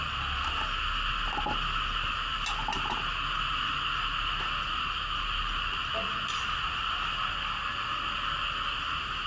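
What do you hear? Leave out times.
Steady chorus of frogs calling, a dense, even drone in two bands. A few light knocks and taps come through it, from boards and a steel square being handled.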